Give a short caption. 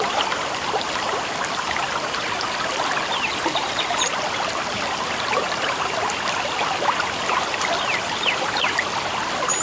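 Steady outdoor ambience, a trickling, crackling hiss like flowing water.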